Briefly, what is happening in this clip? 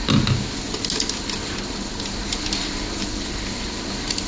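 Handling noises as the front display module of a Honeywell XNX gas transmitter is worked out of its housing with a thin wire tool.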